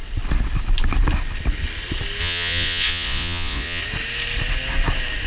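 Footsteps and rustling through grass and dry leaves with a low rumble from a body-worn action camera, a few sharp clicks, the loudest about two and a half seconds in, and a faint sliding hum in the second half.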